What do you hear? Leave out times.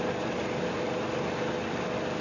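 Magimix food processor motor running steadily as it processes a dry, crumbly mixture of peanuts, dates and goji berries, worked longer so the mixture warms, releases its oils and binds.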